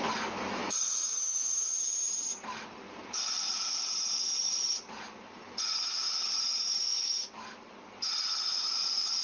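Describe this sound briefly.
CNC lathes machining brass parts under coolant.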